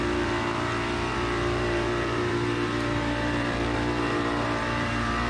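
Multistack modular water-cooled chiller running, its scroll compressors giving a steady hum of several even tones layered over a constant low drone, running smoothly.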